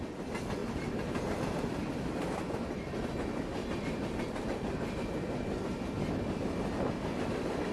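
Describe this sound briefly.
Freight train of covered hopper and tank cars rolling past close by: a steady rumble and clatter of steel wheels over the rails.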